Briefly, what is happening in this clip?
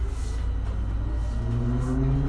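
MAN Lion's City Hybrid city bus under way.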